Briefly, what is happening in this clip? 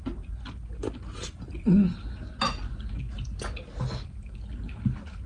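Close-up eating sounds: wet chewing and mouth smacks of curry and bread, with irregular clicks of a metal spoon against a ceramic plate.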